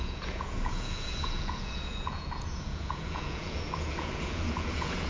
Thielenbruch, Köln, Deutschland - station ambience
terminal stop of tram lines 3 and 18, station hall ambience, a train is arriving
(Sony PCM D50, Primo EM172)